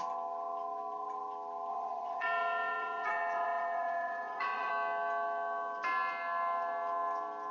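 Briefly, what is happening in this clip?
Jauch tubular-chime clock movement striking its five chime tubes one at a time with its hammers, each note ringing on and overlapping the next.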